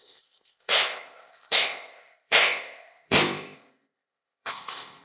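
Machete striking a dry, mature coconut held in the hand to crack its shell open: six sharp knocks, each with a short ring. Four come evenly, just under a second apart, then two in quick succession near the end.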